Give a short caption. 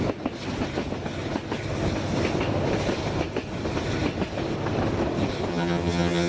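EMD 8-710G3 eight-cylinder two-stroke diesel of an EGM621 locomotive working at full throttle, a deep steady drone, with the wheels clicking over the rails, heard from a coach window.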